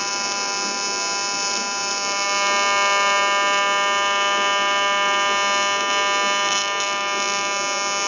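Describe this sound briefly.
Steady electric buzz of a TIG welding arc on the cast-aluminum transmission snout.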